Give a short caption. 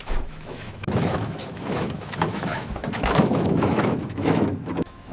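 Bumps, scrapes and knocks of a large plastic shower surround being handled and carried through a travel trailer's doorway, with a couple of heavier thumps.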